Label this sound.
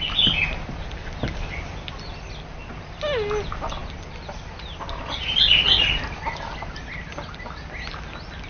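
animal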